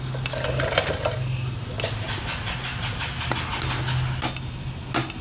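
Small hammer tapping a brass fuel inlet elbow into a Harley-Davidson Keihin CV carburetor body to seat it: light, sharp metallic knocks, four of them about two-thirds of a second apart, starting about three and a half seconds in.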